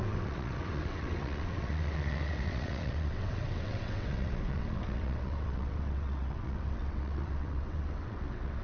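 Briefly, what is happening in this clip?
Road traffic noise: a steady low rumble of vehicles on the street, with voices in the background.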